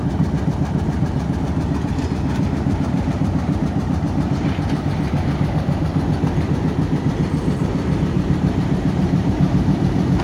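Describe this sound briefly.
Diesel engine of a Pakistan Railways HBU-20 locomotive idling steadily with a fast pulsing beat while the locomotive is turned on a turntable.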